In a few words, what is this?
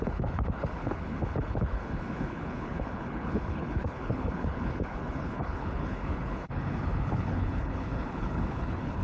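wind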